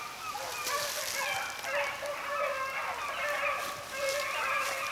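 A dense chorus of many animals calling at once, short wavering calls overlapping without a break.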